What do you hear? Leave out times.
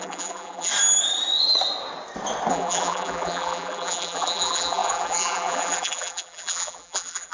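Rustling and handling noise.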